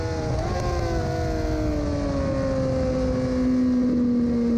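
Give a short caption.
Motorcycle engine running at speed, its note sinking slowly and climbing again several times as the rider rolls off and opens the throttle, with a few sudden steps in pitch at gear changes. Heavy wind rumble on the microphone runs underneath.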